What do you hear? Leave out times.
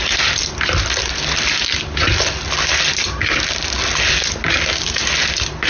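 Hand kneading soft bakpia dough in a plastic bowl.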